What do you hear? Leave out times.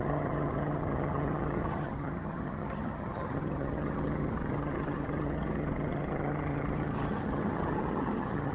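Go-kart heard from on board, running at speed, its pitch rising and falling with the throttle through the corners.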